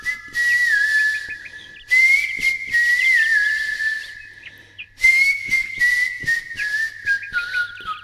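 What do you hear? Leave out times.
A tune whistled in short phrases that step down in pitch and start again higher, with a scratchy, crackly rustle coming and going alongside the phrases.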